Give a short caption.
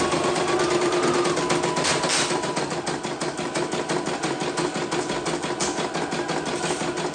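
CNY E900 portable embroidery machine stitching at speed: a rapid, even needle rhythm over a steady motor hum, with a few louder knocks.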